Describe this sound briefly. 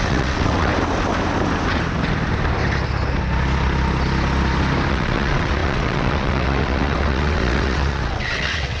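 Kart engine running hard at racing speed, heard from onboard.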